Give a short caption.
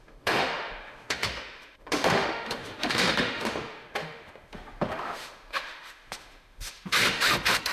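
Metal clunks and knocks of hand tools and bumper parts being worked loose.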